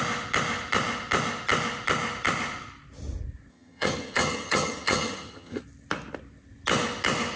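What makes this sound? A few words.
hammer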